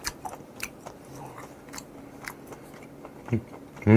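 Close-miked chewing of boiled gooseneck barnacle meat: quiet wet mouth clicks at irregular intervals. Near the end comes a short hummed 'mmm', rising then falling in pitch.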